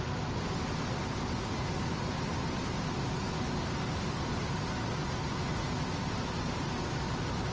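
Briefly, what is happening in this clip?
Combine harvester at work in standing corn: a steady, unbroken running of heavy diesel engine and threshing machinery, with a faint even whine above it.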